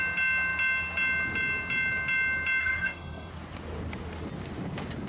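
Railroad grade-crossing bell ringing rapidly, struck about two and a half times a second, then stopping abruptly about two and a half seconds in. A steady low rumble runs underneath.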